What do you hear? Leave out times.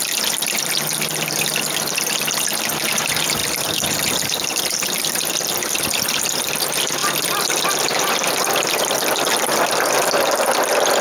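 Water of a small stream trickling and running steadily.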